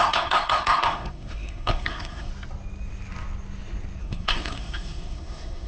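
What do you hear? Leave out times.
Hand tool clicking and snapping against the tabs inside a plastic motorcycle headlight bucket as they are broken off.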